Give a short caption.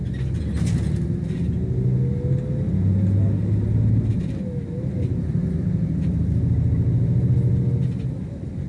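Iveco Crossway Line Euro 6 bus heard from inside the passenger cabin: diesel engine and drivetrain pulling the bus along with a low rumble and a faint rising whine.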